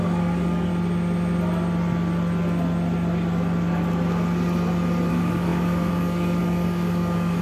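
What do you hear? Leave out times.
Hot air rework station running steadily: a constant hum from its air supply with a hiss of hot air from the nozzle, as it reflows solder to fit or remove small components on a motherboard.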